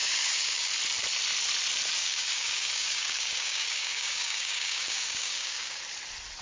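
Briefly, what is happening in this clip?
Bacon sizzling loudly on a hot stone slab over a wood fire.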